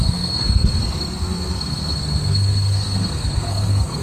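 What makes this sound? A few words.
insect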